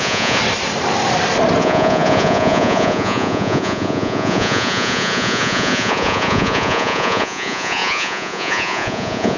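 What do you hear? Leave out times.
Tyre-factory machinery running.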